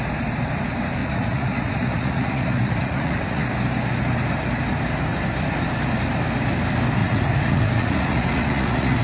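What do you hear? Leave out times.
Claas combine harvester cutting wheat with its V540 grain header.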